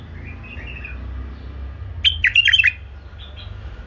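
Caged bulbul singing: soft chirps, then about two seconds in a short loud burst of quick warbled notes lasting under a second. A low steady hum runs underneath.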